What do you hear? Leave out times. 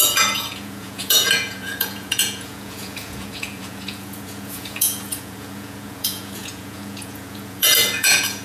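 A metal knife and fork clinking and scraping on a ceramic plate as food is cut and picked up, in scattered strokes.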